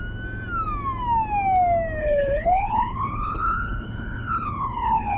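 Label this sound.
siren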